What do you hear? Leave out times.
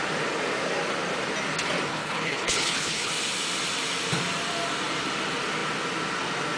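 High-frequency plastic welding press running with a steady mechanical noise.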